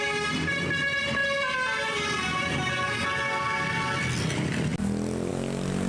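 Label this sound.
bus horn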